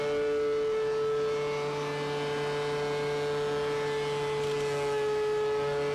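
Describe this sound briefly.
DeWalt DW735 thickness planer running with a steady high whine as a 2x4 is fed through it. While the board is being cut.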